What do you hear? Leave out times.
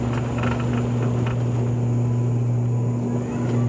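Airliner cabin during the takeoff roll: the engines run at full power with a steady low drone under a loud rushing noise, and the runway rumble rattles the cabin.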